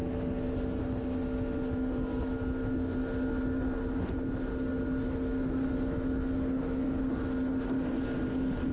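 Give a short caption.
Jet ski engine running at a steady speed with a constant pitched drone over a continuous rush of wind and water noise.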